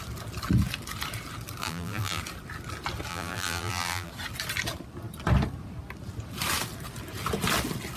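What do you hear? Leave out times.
Crinkling and rustling of craft supplies being handled, with scattered sharp clicks and knocks of small objects set down or picked up.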